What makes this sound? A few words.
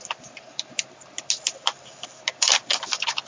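sticker sheet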